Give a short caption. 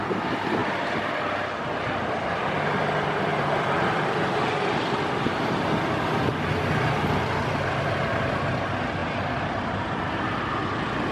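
Distant jet engine noise from a Boeing 787-8 Dreamliner rolling along the runway after landing.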